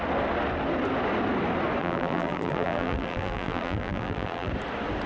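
CF-18 Hornet's twin GE F404 turbofan engines giving a steady jet rumble as it flies past, easing slightly past the middle, with wind buffeting the microphone.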